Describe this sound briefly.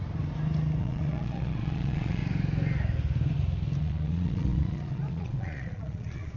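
A motor vehicle engine running close by, a steady low rumble, with indistinct voices faintly in the background.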